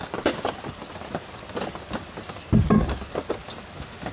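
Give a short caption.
Rain pattering steadily on the roof of a small truck camper, heard from inside.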